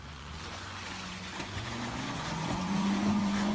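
Off-road 4x4's engine pulling at low revs, then revving up about one and a half seconds in and holding higher and louder under load as the vehicle works over a trail obstacle.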